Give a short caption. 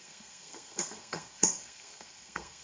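Irregular light clicks and taps of hand work with tools and screws up under a car's front bumper.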